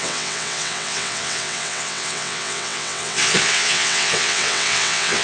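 Mushrooms and onions frying in oil in a frying pan, a steady sizzle. About three seconds in, the sizzle grows louder as freshly added chopped green peppers are stirred in with a wooden spoon, with a few light knocks of the spoon against the pan.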